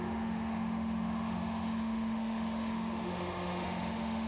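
Engine idling steadily, a constant low drone with no change in speed.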